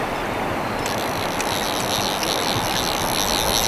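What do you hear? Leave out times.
Steady rush of a clear, shallow river flowing over stones.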